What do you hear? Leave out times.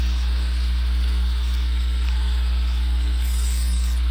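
Steady electrical mains hum with a faint hiss, unchanging throughout.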